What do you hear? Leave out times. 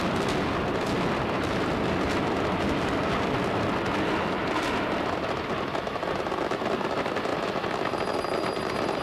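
Building implosion: a rapid series of demolition explosive charges on the arena's steel beams cracking like gunfire over the rumble of the domed arena collapsing, with fireworks crackling above the dust cloud.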